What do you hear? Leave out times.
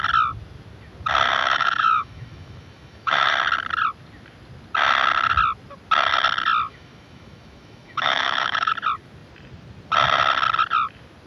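Kingfisher nestlings calling in the nest.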